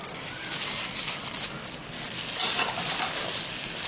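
Flour pouring onto shredded pumpkin in a metal bowl, then a plastic-gloved hand tossing the mixture: a soft, crackly rustling, with a brief sharp tick a little past halfway.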